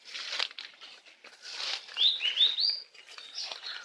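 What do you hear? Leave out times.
A small bird calling with short rising chirps.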